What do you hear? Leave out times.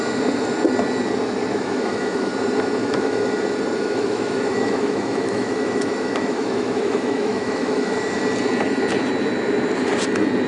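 Cable lift's machinery running with a steady drone and a thin high whine as the open gondola travels the volcano's shaft.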